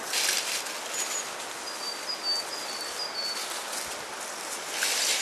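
Dry leaf litter rustling in short bursts, once just after the start and again about four and a half seconds in, as Japanese macaques move about in it. Through the middle, a bird calls in a quick run of short high notes over a steady outdoor hiss.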